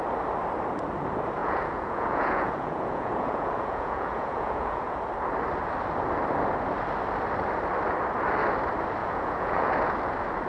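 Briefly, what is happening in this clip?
Wind rushing over the camera's microphone in paragliding flight.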